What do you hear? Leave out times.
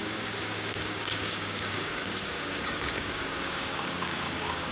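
Small handling sounds of unboxing: light taps, clicks and paper rustles as packaging and accessories are picked up and set down.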